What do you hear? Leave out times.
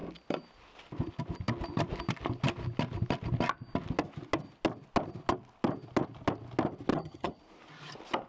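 An axe shaving and chopping a block of cherry wood.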